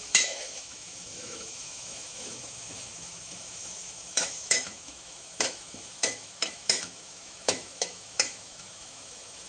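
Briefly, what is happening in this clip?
A steel spoon stirring cabbage thoran in a stainless steel pan, scraping and clinking against the metal in irregular clusters of sharp strokes, over a faint steady sizzle of the cabbage and grated coconut cooking.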